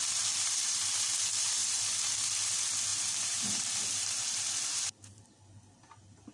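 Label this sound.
frying food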